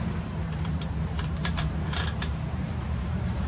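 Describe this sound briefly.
Light handling clicks and taps as stiff nylon trimmer line is worked through the head of an angle grinder that is switched off.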